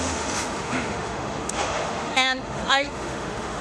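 Steady city street traffic noise, with a couple of brief voice sounds about two and a half and three seconds in.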